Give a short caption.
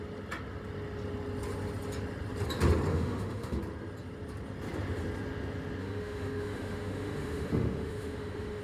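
Scrapyard material handler running steadily, its engine and hydraulics giving a constant drone with a steady whine. It is lowering a lifting magnet on chains onto scrap sheet metal, and there are several sharp metal clanks and knocks along the way.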